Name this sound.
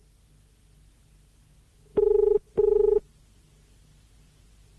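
phone ringback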